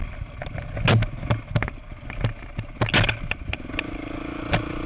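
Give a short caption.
Dirt bike engine running and revving up and down on a rough trail, with the bike clattering and rattling over rocks and ruts. A few sharp knocks stand out.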